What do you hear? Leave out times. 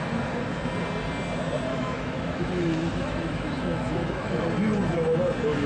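A fire engine's engine running with a steady low rumble and hum, with indistinct voices of onlookers talking in the background.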